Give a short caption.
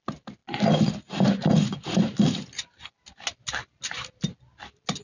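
Stone roller grinding mustard seeds into paste on a flat stone slab.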